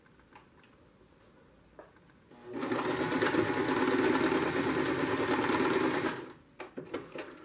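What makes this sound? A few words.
sewing machine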